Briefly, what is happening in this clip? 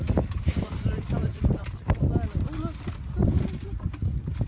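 A litter of piglets feeding at a metal trough: short grunts and squeals over a dense bustle of snuffling and trampling, with sharp knocks against the trough.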